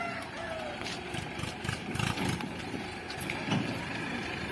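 A diesel tractor engine running at a distance as it tows a loaded trolley, uneven in level with a few short knocks.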